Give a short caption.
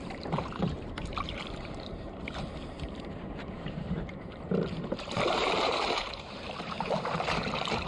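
Water sloshing and splashing around a fishing kayak, with scattered knocks.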